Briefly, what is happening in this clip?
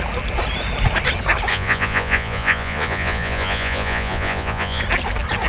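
A large flock of mallards quacking, many calls overlapping in a constant chatter.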